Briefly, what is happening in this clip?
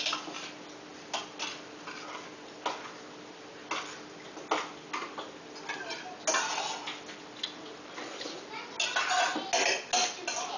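Spoons and cutlery clinking and scraping against bowls and plates during a meal and while food is served.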